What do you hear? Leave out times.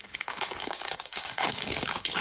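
Foil wrapper of a Pokémon TCG booster pack crinkling in the hands and being torn open.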